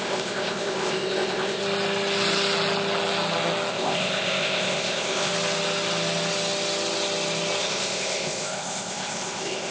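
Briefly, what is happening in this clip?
High-pressure water wand blasting into gravel and soil, with a steady hiss, over the constant hum of a running machine with a steady whine.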